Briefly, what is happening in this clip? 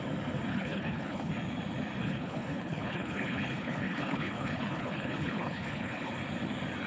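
Handheld gas torch.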